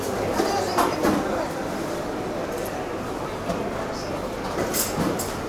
Mercat de Santa Caterina
Market with a Gaudinian style structure.
Barcelona, Spain, January 2011